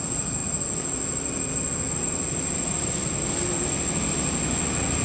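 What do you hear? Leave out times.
Insects droning steadily in a high, even pitch.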